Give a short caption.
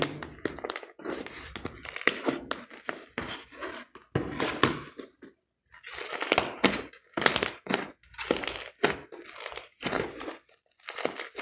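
Hands squishing, kneading and pressing a thick slime, in irregular bursts of squelching with sharp crackling pops.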